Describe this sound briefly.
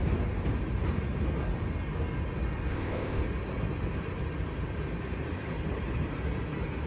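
Loaded freight cars of a CN train (tank cars, a covered hopper, a centerbeam lumber car) rolling past.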